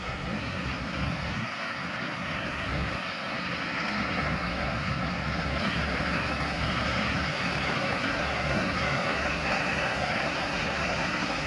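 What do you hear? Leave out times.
Diesel engines of farm tractors running as they drive past one after another.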